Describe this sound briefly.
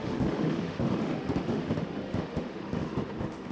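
Fireworks display going off in a dense, continuous run of rapid bangs and crackles.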